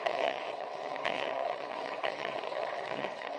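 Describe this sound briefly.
Battery-powered Plarail toy train running along plastic track, picked up by a camera riding on it: a steady motor-and-gear whir with a dense run of clicks from the wheels on the track.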